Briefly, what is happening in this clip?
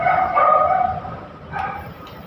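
A dog barking repeatedly in short calls, in clusters of two or three.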